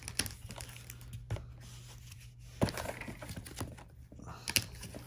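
Trading-card packs and cards being handled: scattered crinkles of the foil pack wrappers and light clicks and taps of cards, with a sharper tap about three seconds in and another near the end.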